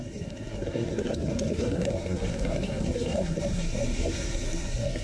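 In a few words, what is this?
underwater ambience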